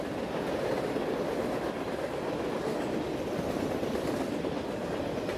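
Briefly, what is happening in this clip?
BNSF freight train cars rolling past, a steady rumble of steel wheels on rail.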